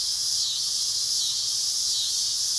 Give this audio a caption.
Cicadas in Kansas USA